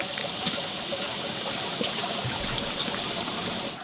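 Water bubbling at a boil in a large pot of bánh chưng, a steady watery rushing with a few light clicks, which drops away abruptly near the end.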